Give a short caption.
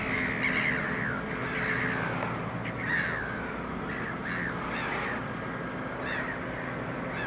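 A flock of birds calling over and over with harsh, crow-like caws, above the faint steady running of a New Holland T7.245 tractor's engine as it works a Lemken reversible plough.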